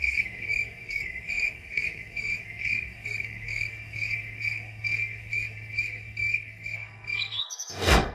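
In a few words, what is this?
cricket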